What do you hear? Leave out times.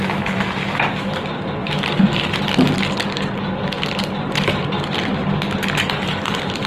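Clear plastic packets of new ball bearings crinkling and crackling as they are handled and opened, with small irregular clicks, over a steady low hum.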